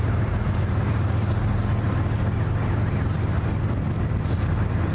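CSX freight diesel locomotives (a GE ES44AH, an ES44DC and a Dash 8-40CW) running past hauling an intermodal train, a steady low rumble with faint light ticks about once a second.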